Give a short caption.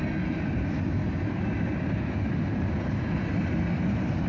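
Cars of a Norfolk Southern mixed freight train rolling past: a steady, unbroken rumble of steel wheels on the rails.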